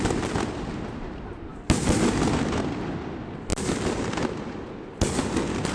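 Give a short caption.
A 21-shot repeater cake firework (21響禮炮, a '21-gun salute') firing its shots one after another.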